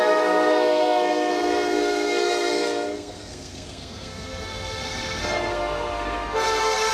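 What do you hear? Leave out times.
Norfolk Southern diesel freight locomotive's multi-chime air horn sounding a long blast, a shorter one and another long blast.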